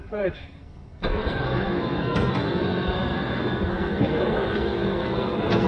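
Winch motor starting about a second in and running steadily under load as it drags a long-parked pickup truck toward a trailer.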